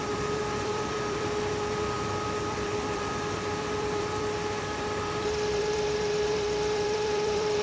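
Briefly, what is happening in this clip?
Steady hum from aquarium equipment: a few fixed tones over a hiss.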